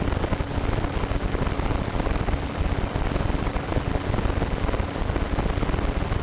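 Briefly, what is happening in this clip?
Steady, even hiss-like noise with a faint low hum.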